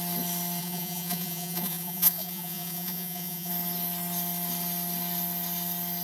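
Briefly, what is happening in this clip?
Abrasive blast cabinet running: a steady hiss from the blast gun as it blasts pressed-steel toy parts, over a steady motor hum.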